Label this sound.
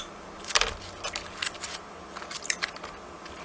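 chewing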